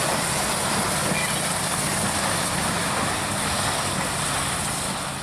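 Steam locomotive No. 110 and its train of cabooses running away down the track, a steady rumble of the engine and cars on the rails that fades near the end.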